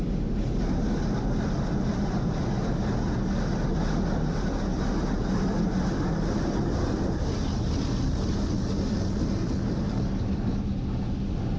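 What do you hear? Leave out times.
Automatic drive-thru car wash machinery running around the vehicle: a loud, steady rushing of spray or blowers with a low hum underneath.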